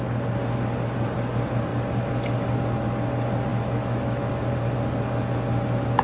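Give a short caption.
Window air conditioner running with a steady hum. A few sharp clinks of a metal spoon against a plastic food container break through it.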